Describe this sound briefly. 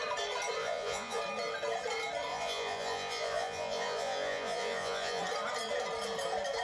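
Many cowbells clanging together without pause as a herd of brown cattle walks past.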